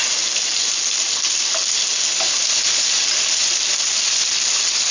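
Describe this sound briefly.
Chopped onions sizzling in hot olive oil in a pot.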